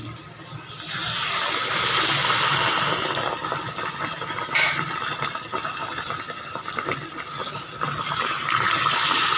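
Hot oil sizzling and bubbling around a battered plantain fritter (pazham pori) deep-frying in a kadai. The sizzle swells about a second in and holds steady, with a sharp click about four and a half seconds in.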